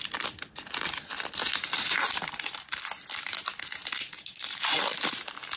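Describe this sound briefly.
Crinkling and tearing of a trading-card pack wrapper being handled and opened, in irregular bouts of crackle.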